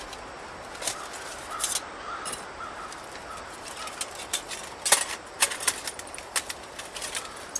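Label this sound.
camp stove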